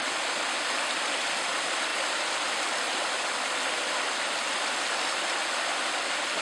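Small creek cascading over rocks, a steady, even rush of water.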